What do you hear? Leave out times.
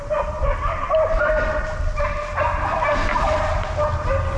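A pack of beagles baying, several drawn-out voices overlapping in a chorus, the sound of hounds giving voice on a rabbit's scent. A low rumble runs underneath.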